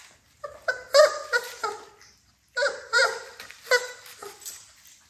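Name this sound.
puppy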